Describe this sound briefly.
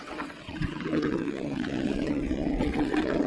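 Riding noise from an e-mountain bike on a dirt flow trail: tyres rolling over packed dirt and loose ground, with wind rushing over the bike-mounted camera's microphone and a steady low hum. The noise swells and eases with speed through the turns.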